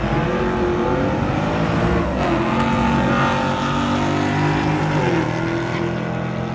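Two Ford Mustangs accelerating hard side by side down a drag strip, their engines revving up and rising in pitch. The pitch drops at gear shifts about two and five seconds in, and the sound eases a little as the cars pull away.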